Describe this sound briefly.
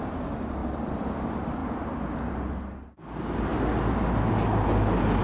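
Tosaden streetcar running along its street track: steady running noise with a low rumble.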